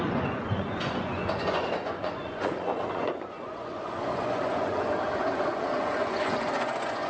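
Expedition Everest roller coaster train being hauled up its chain lift hill: the lift chain and wheels rattle on the track with sharp clicks, settling into a steady mechanical hum from about three and a half seconds in.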